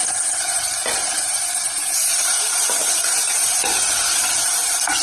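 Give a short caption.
Marinated chicken pieces sizzling as they are dropped into hot coconut oil in a pot.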